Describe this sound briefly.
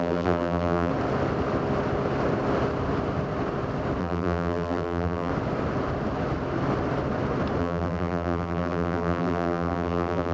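Motorboat engine running steadily underway, with an even rush of wind and water.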